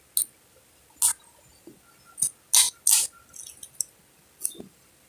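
Crisp clicks and crunches of raw bitter gourd (ampalaya) being chewed, coming irregularly, the loudest pair about two and a half seconds in.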